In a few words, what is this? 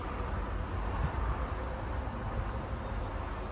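road traffic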